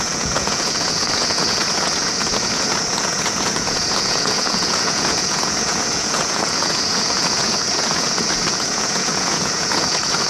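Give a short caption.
Steady rain on a tent.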